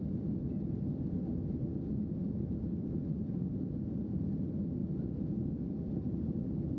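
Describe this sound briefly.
Cabin noise of a British Airways Boeing 767-300ER on its takeoff roll, heard from inside the cabin: its Rolls-Royce RB211 turbofans at takeoff thrust and the wheels rolling on the runway make a loud, steady, deep noise.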